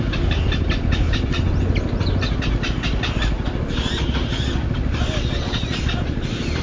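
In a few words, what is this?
egret chick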